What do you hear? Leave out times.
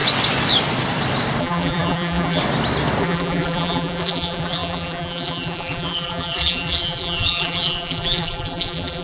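Small woodland cascade of water splashing steadily over rocks.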